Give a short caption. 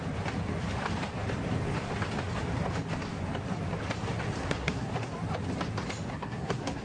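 Miniature steam train running along the track, heard from on board a carriage behind its 0-6-2 side tank locomotive: a steady rumble of wheels on rail with dense, rapid clicking throughout.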